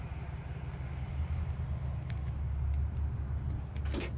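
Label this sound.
tailgate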